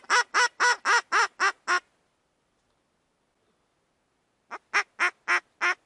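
Hand-blown duck call sounding a hen mallard's quacks: a run of about eight quacks that falls in pitch and tapers off about one and a half seconds in. After a pause, a shorter run of four or five quacks comes about four and a half seconds in.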